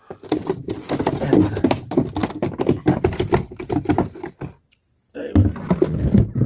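Freshly caught mojarras flapping inside a plastic cooler, a rapid, irregular patter of slaps and knocks against the plastic. It stops briefly, then a second bout starts near the end.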